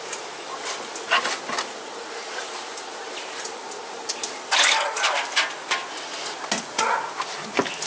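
Cloth rustling and soft handling noises as a cotton sheet is drawn back off risen bread dough balls and the dough is lifted. There are two short bursts of rustling, the louder one about halfway through, then a few sharp clicks near the end, over a faint steady hum.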